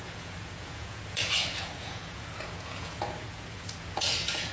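A metal utensil clinking and scraping against a wok as boiled instant noodles are scraped out into a stainless steel tray. There are a couple of sharp clinks about one and a half seconds in, one around three seconds, and two more near the end, over a low steady hum.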